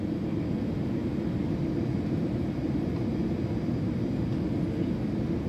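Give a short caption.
Steady cabin noise of an Airbus A320-214 on final approach: an unbroken low rumble of engines and airflow.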